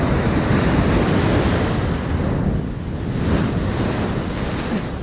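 Ocean surf washing on a beach, with wind rumbling on the microphone; the wash eases about two and a half seconds in, then swells again.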